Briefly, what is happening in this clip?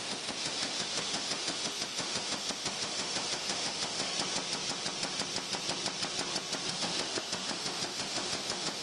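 Air-over-hydraulic pump on a shop press running, a rapid, even pulsing with air hiss as it drives the ram to push an old shaft out of a heated pulley hub.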